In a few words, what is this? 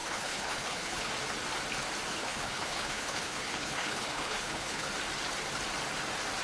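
rain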